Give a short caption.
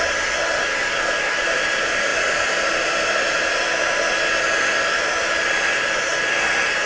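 Handheld craft heat gun blowing steadily, drying freshly applied chalk paste on a wooden piece: a constant hiss with a faint whine.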